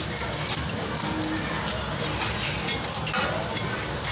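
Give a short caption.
A dosa frying on a flat pan with a low, steady sizzle. A metal spatula scrapes and knocks against the pan several times as the crisp dosa is loosened and rolled.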